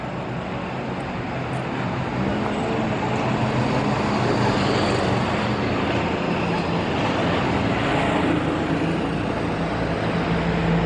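Dump truck engine running close by, growing louder as it approaches, with a deep rumble near the end as it draws level.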